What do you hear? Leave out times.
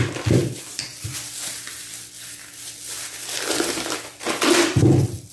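Thin clear plastic bag rustling and crinkling as it is handled.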